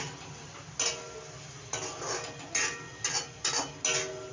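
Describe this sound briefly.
Metal spatula scraping and clinking against a metal kadhai as a thick onion-tomato-capsicum masala is stirred, in about eight irregular strokes, each with a brief metallic ring.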